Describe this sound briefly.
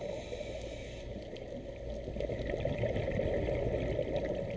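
Muffled underwater wash as picked up by a camera in a housing.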